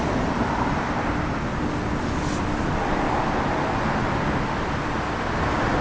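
Steady city traffic noise: a continuous rumble of road traffic with a faint hum underneath.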